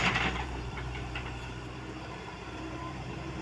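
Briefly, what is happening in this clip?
Komatsu PC78UU mini excavator's diesel engine running steadily while digging.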